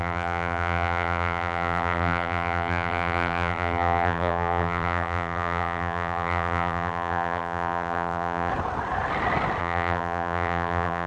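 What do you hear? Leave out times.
Riding a bicycle along a paved path: wind rumbles steadily on the microphone and a continuous whine runs underneath.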